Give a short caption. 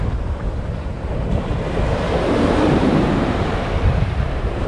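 Ocean waves breaking and washing up a sandy beach, with wind buffeting the microphone as a steady low rumble.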